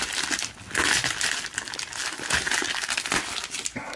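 Plastic mailer wrapping on a round parcel crinkling and rustling as it is gripped and turned by hand, with a few sharp crackles, the loudest about three seconds in.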